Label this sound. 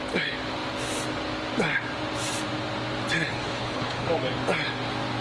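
cable machine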